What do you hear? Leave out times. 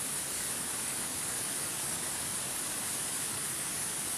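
Small waterfall cascading over boulders into a rock pool: a steady, unbroken rush of falling water with a strong hiss.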